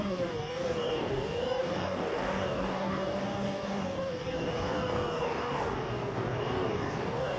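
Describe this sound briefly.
FPV quadcopter's electric motors and propellers whining, heard from the onboard camera.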